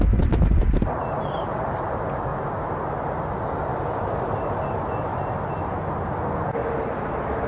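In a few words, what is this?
wind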